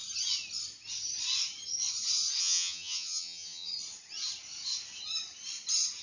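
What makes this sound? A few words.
birds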